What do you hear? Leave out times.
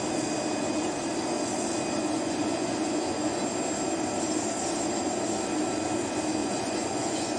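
CNC router spindle milling lettering into a PVC sheet. A steady, even machine noise with thin high whining tones running over it.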